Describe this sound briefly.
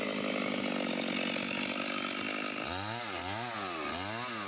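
Stihl two-stroke chainsaw running at high revs while ripping a log lengthwise into planks, its engine pitch rising and falling as the chain works through the wood.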